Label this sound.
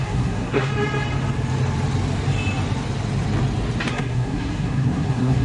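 traffic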